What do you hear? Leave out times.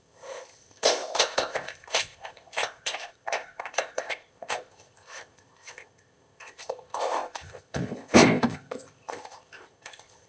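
Handling noises of a folding treadmill being assembled by hand.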